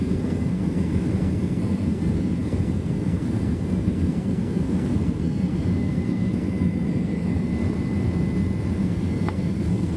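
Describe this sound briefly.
Cabin noise of a Boeing 767-300 taxiing: the jet engines and airflow make a steady low rumble.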